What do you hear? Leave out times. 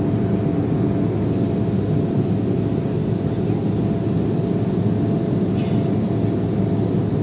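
Steady cabin noise of an Embraer E-175 jet in the climb, heard from a window seat: the deep, even rush of its GE CF34 turbofan engines and the airflow, with a thin steady whine running through it.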